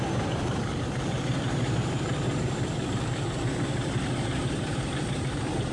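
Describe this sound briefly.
Diesel locomotive engine running steadily under power as the train moves, mixed with wheel and rail noise and wind, heard from an open coach window.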